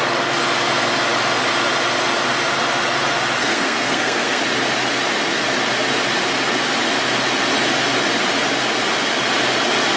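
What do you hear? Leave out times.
Steady cockpit noise of a T-38 Talon jet trainer in flight: an even rushing of air and its twin turbojet engines, with a faint steady hum underneath.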